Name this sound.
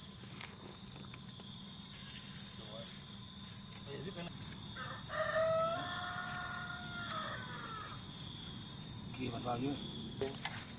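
rooster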